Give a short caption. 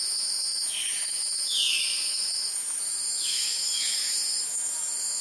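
Tropical forest insect chorus.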